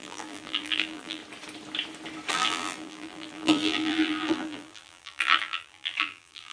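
Battered tempe slices frying in hot oil in a wok, a steady sizzle, with a metal spatula scraping and clinking against the wok as the pieces are moved and lifted; the loudest scrapes come about two and a half and three and a half seconds in. A steady low hum runs underneath and fades about four and a half seconds in.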